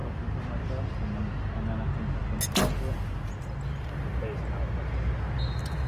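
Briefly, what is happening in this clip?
Recurve bows being shot: sharp snaps of the string on release.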